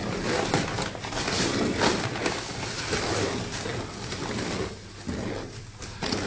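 Paper sack of powdered tile adhesive rustling and crinkling as it is shaken and the powder is sprinkled over water in a mixing tray, in uneven bursts with a couple of brief lulls.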